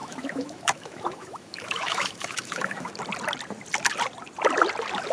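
Oars of an inflatable boat dipping and pulling through calm water, a splashing stroke roughly every two seconds, with drips and small knocks in between.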